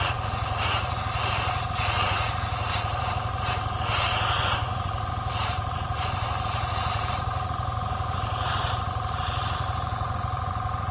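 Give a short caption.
Airbrush spraying: a steady hiss of air and paint.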